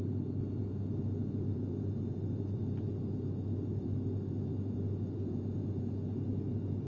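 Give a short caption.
Steady drone of an airliner in flight, heard from inside the passenger cabin: engine and airflow noise.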